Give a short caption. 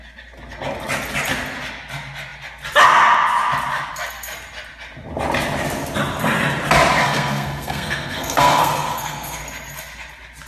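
A Pug–Boston terrier mix barking at a skateboard rolling across a hard tiled floor: several sudden loud barks.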